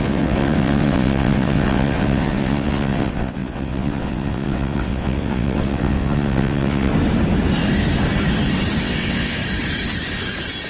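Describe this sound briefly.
Freight cars of a Canadian National manifest train rolling past close by: a steady rumble of steel wheels on the rails, with rhythmic clacking over the rail joints.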